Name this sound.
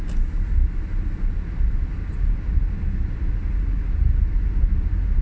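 car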